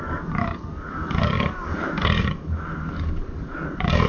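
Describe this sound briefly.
A fallow buck croaking in the rut.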